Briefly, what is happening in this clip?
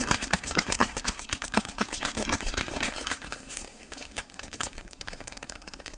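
Close-miked ASMR handling sounds: dense, rapid crackling, rustling and tapping from hands and objects worked right at the microphone.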